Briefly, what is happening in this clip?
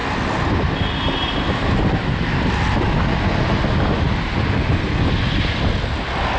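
Wind buffeting an action camera's microphone while riding a road bicycle, a steady low rumble with no breaks.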